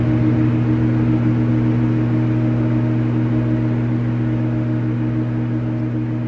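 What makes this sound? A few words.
hum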